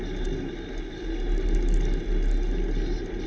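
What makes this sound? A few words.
bicycle riding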